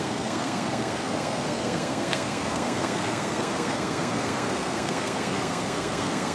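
Swollen floodwater rushing over rocks in a rain-filled stream, a steady, unbroken rush of water.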